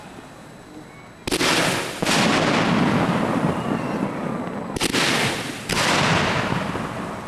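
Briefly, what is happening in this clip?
Fireworks display.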